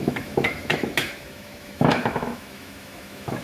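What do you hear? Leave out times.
Pine slats and wooden blocks knocking and clattering against each other and the wooden bench top as they are set down and shifted by hand.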